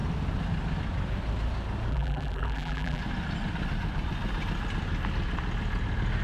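Road traffic crossing: motorcycle and small four-wheeler engines running as they pass, a steady low sound without distinct events.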